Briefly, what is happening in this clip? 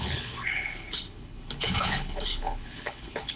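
Stainless steel spoon and chopsticks clinking and scraping against a stainless steel bowl as rice is stirred and eaten, in irregular clicks, with chewing in between.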